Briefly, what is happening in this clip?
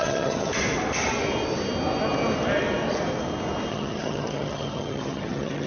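Large sports-hall ambience with background voices, scattered sharp clicks and several brief high ringing tones.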